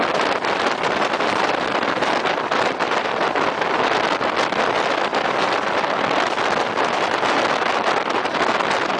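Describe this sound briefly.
Passenger train running at speed, heard from a microphone held out of an open carriage window: a steady rush of wind over the microphone mixed with the running noise of the carriage on the rails, with many faint clicks.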